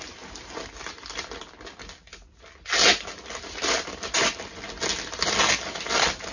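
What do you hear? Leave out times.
Thin plastic packaging bag crinkling and rustling as it is handled and opened.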